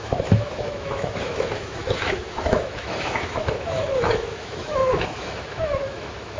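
Newborn puppies squeaking and whimpering while nursing, with many short high squeals one after another, several of them falling in pitch, and soft clicks among them.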